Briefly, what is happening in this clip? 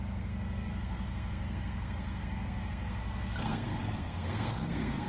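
Harley-Davidson Milwaukee-Eight V-twin of a 2020 Road Glide Special idling through a newly fitted Arlen Ness Method clear air cleaner.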